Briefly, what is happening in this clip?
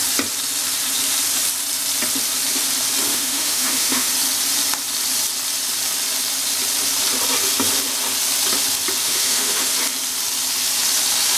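Ground-meat burger patties sizzling steadily in hot oil in an electric pan, with a few light taps and scrapes as they are turned over with a spatula.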